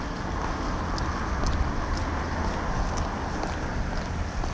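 Steady rush of road traffic with wind buffeting the microphone, and faint footsteps on a concrete sidewalk ticking about twice a second.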